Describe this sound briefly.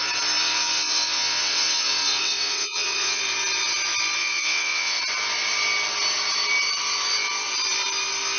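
Table saw running and cutting through a long board: a loud, steady motor-and-blade whine over the rasp of the blade in the wood, its pitch easing slowly downward as the cut goes on.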